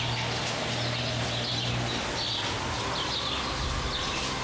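Birds chirping and calling, short repeated chirps, over a steady low hum.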